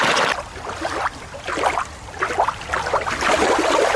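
Rushing creek water with a short high chirp, cut off suddenly under half a second in. Then faint underwater ambience: soft, irregular bubbling and crackle.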